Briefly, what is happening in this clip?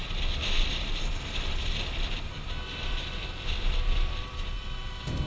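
Wind noise on a helmet-mounted camera's microphone while riding a Kawasaki motorcycle, with the engine running underneath. It opens with a brief loud burst.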